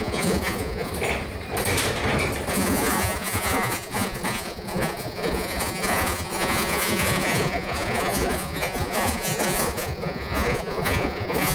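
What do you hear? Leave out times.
Roll-off observatory roof being pulled open by a cable wound onto a hand crank: a steady low rumble of the roof rolling along its track.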